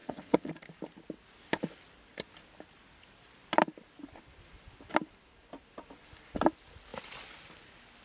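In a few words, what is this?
fish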